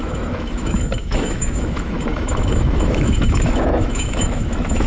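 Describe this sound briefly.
Cannondale Scalpel full-suspension mountain bike rolling down a rough dirt trail: the bike rattles and clatters over rocks and roots, with the tyres rumbling and wind noise on the microphone.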